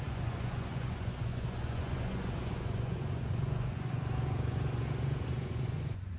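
Steady rumble of road traffic. About five and a half seconds in, the sound changes abruptly to a deeper rumble.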